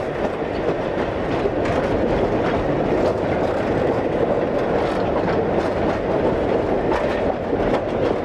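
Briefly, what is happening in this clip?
Narrow-gauge slate wagons of a gravity train coasting downhill, their wheels rumbling and clattering over the rails, heard from aboard a wagon.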